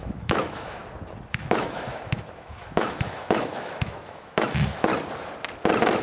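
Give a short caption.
Zeus Fireworks Icon 209-shot compound firework cake firing.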